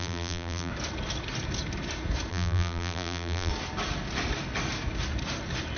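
A hand-held trigger spray bottle spritzing water in quick repeated squirts, a run of short hisses about three or four a second, with a low rumble underneath.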